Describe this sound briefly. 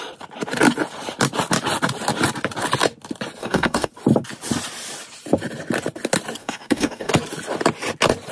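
A cardboard shipping box and its packing being torn open by hand: irregular tearing, crinkling and scraping with sharp clicks.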